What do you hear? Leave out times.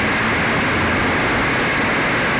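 Quadcopter's electric motors and propellers buzzing loud and close, heard from a camera mounted on the craft, with a hum that drifts in pitch as the throttle changes and a rush of air noise over it.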